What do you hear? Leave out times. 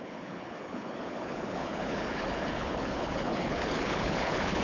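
Sea waves and surf on a choppy sea, with some wind.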